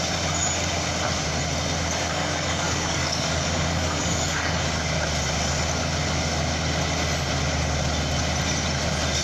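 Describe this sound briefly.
Crawler bulldozer's diesel engine running steadily under load as it pushes broken rock, with a deep, constant drone.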